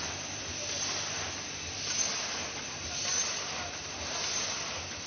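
Vertical form-fill-seal pouch-packing machine with a cup filler running, packing pulses: a steady low machine hum with a hiss that swells about once every second and a bit, one swell per packing cycle.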